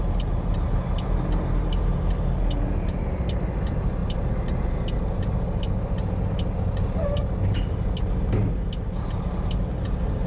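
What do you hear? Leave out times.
Semi-truck's diesel engine running steadily in the cab.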